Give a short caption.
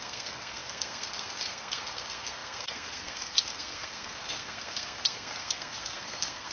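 Steady rain falling, with individual drops hitting close by as sharp ticks.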